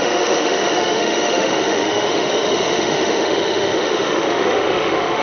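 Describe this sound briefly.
Steady engine-like drone from radio-controlled scale model trucks driving past, blended with the constant din of a large exhibition hall.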